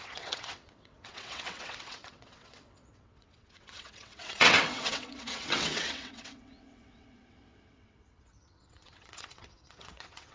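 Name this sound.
aluminium foil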